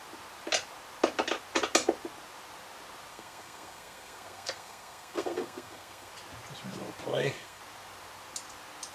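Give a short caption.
Intermittent light clicks, taps and rattles of small handle hardware and tools being handled and fitted on a countertop, in a few short clusters with quiet in between.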